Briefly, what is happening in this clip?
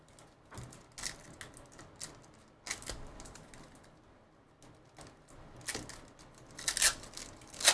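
Foil trading-card pack wrapper being torn open and crinkled by hand, a run of irregular sharp crackles.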